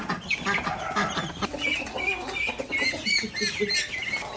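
Farmyard chickens clucking, joined from about two seconds in by a quick run of short, high chirps from young fowl or small birds.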